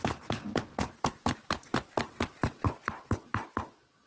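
Rapid run of sharp ASMR taps, about six a second, that stop just before the end.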